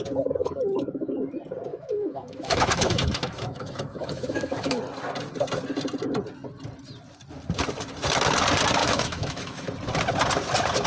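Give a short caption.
Feather-footed domestic pigeons cooing steadily in a small wooden loft. Four short bursts of wing flapping break in as birds flutter between perches.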